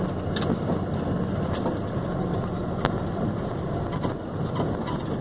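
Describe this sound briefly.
Steady engine and road noise heard inside a vehicle's cab while driving in traffic.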